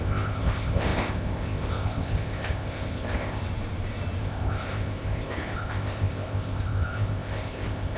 Jiaxing Park, Da’an Dist., Taipei City - Sound of the construction site
Sound from construction site, Traffic Sound, in the park
30 July 2015, ~17:00